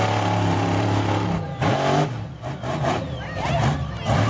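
Monster truck engine running loud under throttle as the truck drives. Its pitch drops and climbs again about two seconds in, then rises once more near the end.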